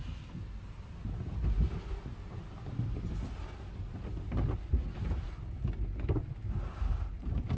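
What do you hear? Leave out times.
Vintage 1970s Sherman car wash tunnel heard from inside the car: a low rumble with irregular thuds as the cloth washing strips slap the body and roof.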